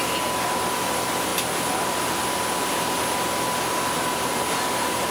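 Steady drone and rush aboard a boat under way: an engine running under a loud, even rush of wind and water, with a thin steady whine over it.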